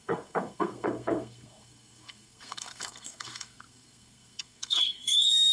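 Knuckles rapping on a room door: five quick knocks, about four a second, about half a second in. Near the end a loud, shrill high-pitched tone sounds for about a second.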